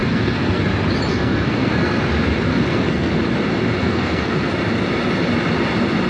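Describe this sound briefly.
Freight train of intermodal wagons loaded with truck trailers rolling through a station without stopping: a loud, steady rumble of wheels on rail.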